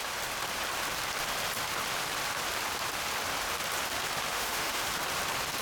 Berlin Bürknerstr., backyard window - spring rain, thunder
rain and thunder at night
(Sony PCM D50)
Berlin, Germany, 12 June 2019